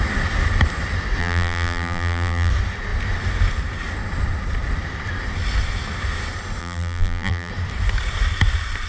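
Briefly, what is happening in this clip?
Wind buffeting the camera microphone while skiing, over a continuous hiss and scrape of ski edges running on hard, icy snow.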